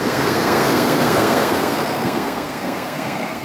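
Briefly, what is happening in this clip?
Small sea waves breaking and washing up a sandy beach.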